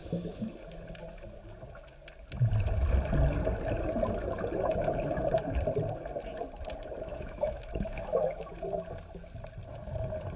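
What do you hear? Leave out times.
Scuba diver's regulator breathing, heard underwater: exhaled bubbles gurgle and rush out in a swell a few times, with short hisses of inhalation between, over a steady underwater wash.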